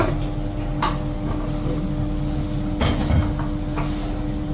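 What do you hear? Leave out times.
Scattered knocks and clicks of crab shell and a kitchen knife on a wooden cutting board as a chef handles and chops a crab.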